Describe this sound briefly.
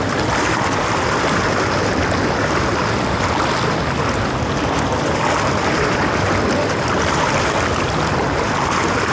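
Sea water washing against the rocks of a jetty.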